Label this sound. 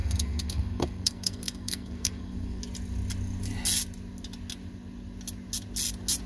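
ratchet wrench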